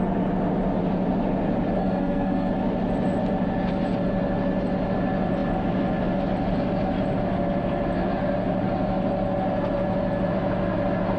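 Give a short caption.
Two DR class 120 diesel locomotives, each with a Kolomna 14D40 two-stroke V12 engine, running as they approach with a freight train. Their steady drone grows louder until they pass.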